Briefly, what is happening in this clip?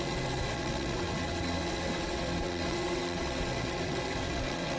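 Exhaust fan of a soldering fume hood built from an old robot vacuum, running steadily and drawing solder smoke away: a constant rush of air with a thin high whine.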